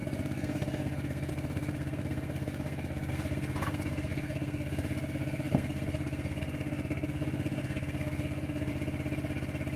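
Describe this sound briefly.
Small engine running steadily at an even speed.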